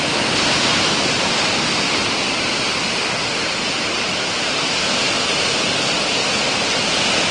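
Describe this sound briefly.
Large ocean waves breaking on the shore: a continuous rush of surf that swells and ebbs.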